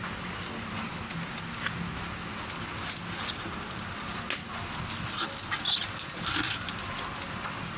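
Vegetables being handled in a stainless steel bowl with a spoon: light rustles and clicks over a steady hiss, with one sharp click about four seconds in and a cluster of rustling near the end.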